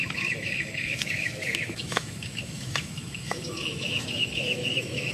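Water trickles from a coconut-shell cup onto tamarind pulp at the start. Then a wooden spoon mashes and stirs the tamarind in a coconut-shell bowl, with a handful of sharp clicks as it knocks against the shell. Birds or insects chirp steadily in the background.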